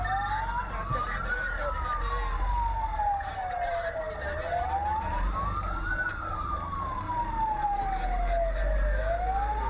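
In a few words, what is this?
siren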